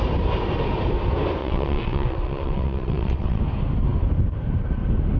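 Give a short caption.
Airbus A330 airliner landing: a low rumble of its jet engines with a whine that slowly falls in pitch as it passes close by. Wind is buffeting the microphone.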